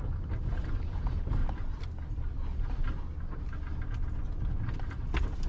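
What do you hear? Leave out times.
A vehicle driving over a rough gravel road, heard from inside the cab: a steady low rumble of engine and tyres, with scattered clicks and rattles from bumps in the road.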